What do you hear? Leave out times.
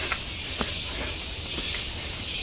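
A steady high-pitched insect chorus with a regular pulsing, as in a tropical forest.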